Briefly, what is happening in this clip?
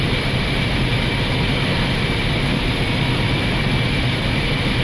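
Steady rush of airflow and engine noise inside an Airbus A321's cockpit on short final approach, about 200 feet above the runway. A faint thin high tone runs through it.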